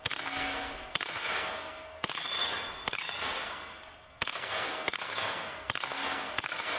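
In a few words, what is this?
rifle gunfire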